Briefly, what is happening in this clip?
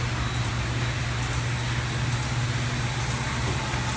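Moll paper-folding machine line running steadily, plow-folding, buckle-folding and knife-folding sheets of paper: a constant mechanical hum with a strong low drone.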